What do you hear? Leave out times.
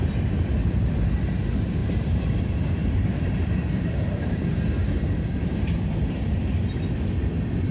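Covered hopper cars of a slow freight train rolling past, a steady noise of steel wheels on the rails with a few faint clicks.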